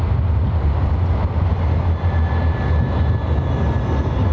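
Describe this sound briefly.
Articulated low-floor electric tram running along street track toward and past the listener.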